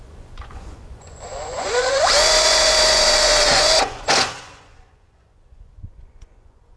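Cordless impact driver spinning up with a rising whine, then running steadily for about two seconds as it drives a self-drilling, self-tapping screw. It stops at about four seconds and gives one short second burst.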